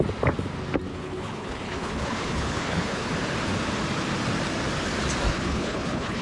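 Steady rush of a mountain headwater stream and waterfall, with three short sharp knocks in the first second.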